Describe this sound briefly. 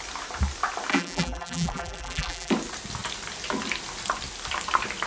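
Hot oil in a frying pan crackling and sizzling around deep-fried meatballs just off the flame, with occasional louder knocks of wooden spatulas against the pan and strainer as the meatballs are lifted out.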